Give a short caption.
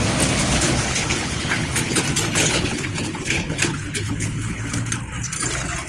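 A motor vehicle's engine runs steadily as a low hum, with irregular clicks and rattles from a hand trolley loaded with boards being pushed over rough asphalt.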